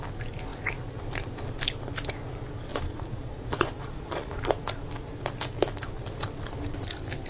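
Close-miked eating: a fried momo's crisp pastry shell bitten and chewed, an irregular run of sharp crunching crackles over a low steady hum.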